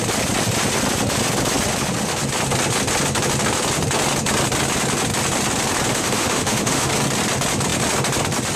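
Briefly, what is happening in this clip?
Supercharged nitromethane-burning V8 of a front-engine dragster running through open individual exhaust pipes at idle, a loud, rapid, crackling rattle of firing pulses.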